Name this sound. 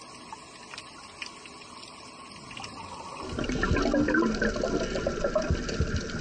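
scuba bubbles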